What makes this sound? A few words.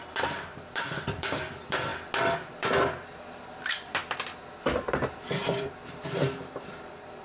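power tool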